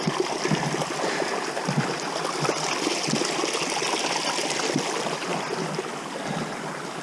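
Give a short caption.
A small stream running steadily beside the track.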